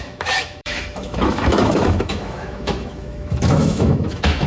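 Refrigerator being opened and its clear plastic crisper drawer slid out, with loud clunks and scraping about two seconds in and again near the end.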